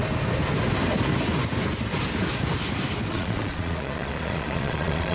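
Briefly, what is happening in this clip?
Freight train of covered hoppers and tank cars rolling past at close range: a steady rumble of steel wheels on rail, with the clickety-clack of wheels over rail joints.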